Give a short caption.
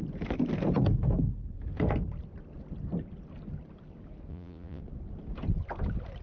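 Water slapping against a fishing kayak's hull, with clusters of sharp knocks and clatter.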